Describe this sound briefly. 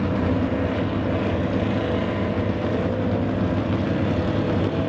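Gas-engined Chevrolet 4x4 pulling truck's engine running loud and hard at high revs under the load of a weight-transfer sled.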